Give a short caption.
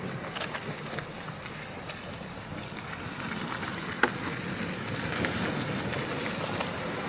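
Land Rover Defender driving slowly off-road over a dirt track: engine running, tyres on dirt, with a few sharp clicks and cracks along the way.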